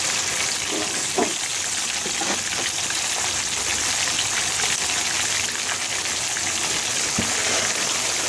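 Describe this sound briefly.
Battered karaage pieces deep-frying in a wok of hot oil: a steady, dense sizzle and crackle of bubbling oil.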